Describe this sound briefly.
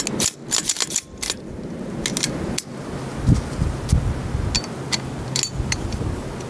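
Sharp metallic clicks and clacks of an AR-style pistol being handled and checked after firing.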